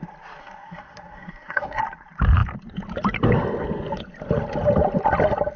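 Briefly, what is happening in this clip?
Muffled underwater sound through an action camera's waterproof housing: water swishing and gurgling as a freediver swims and moves his hands, with irregular knocks and bumps on the housing and a faint steady hum underneath.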